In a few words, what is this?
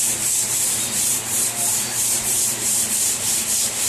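floor scrubbing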